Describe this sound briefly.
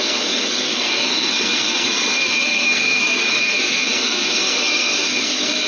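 Eufy RoboVac L70 Hybrid robot vacuum running and cleaning: a steady whirring hiss from its suction fan with a constant high whine over it. It is running normally after its drop-sensor connector was cleaned of corrosion.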